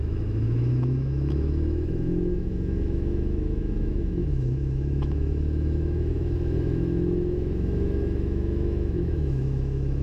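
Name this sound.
diesel engine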